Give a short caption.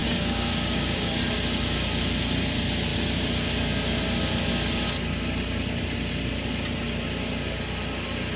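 An engine running steadily at idle: a constant low drone with hiss.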